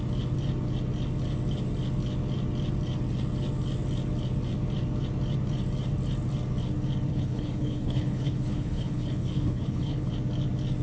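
Heavy mobile crane's diesel engine running steadily at a constant pitch, with a fast, even high ticking repeating throughout.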